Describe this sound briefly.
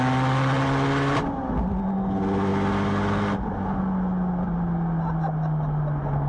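Turbocharged four-cylinder engine of a 900 hp Mitsubishi Lancer Evolution, heard from inside the cabin on a hard acceleration run. The revs climb in long sweeps with abrupt drops at the gear changes.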